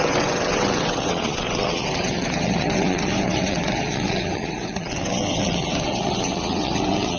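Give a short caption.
Walk-behind lawn mower running steadily as it is pushed across grass.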